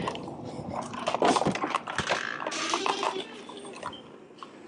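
Handling noise of a front door being opened and someone stepping into a house: scattered clicks and knocks, the loudest about one and a half seconds in.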